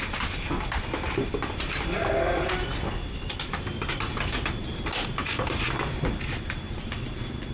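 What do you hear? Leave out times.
A young Garut sheep's hooves clicking irregularly on stone paving as it walks.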